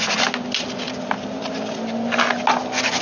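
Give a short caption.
Sandpaper rubbed back and forth by hand along the trimmed edge of a fiberglass fairing part to smooth it. The scratchy strokes come in runs broken by short pauses.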